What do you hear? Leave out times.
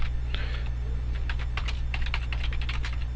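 Computer keyboard being typed on in quick, irregular bursts of keystrokes, with short pauses between runs.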